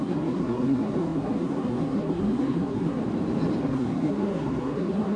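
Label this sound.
jet engine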